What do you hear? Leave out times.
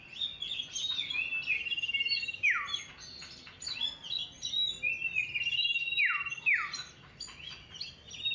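Common iora (cipoh) singing.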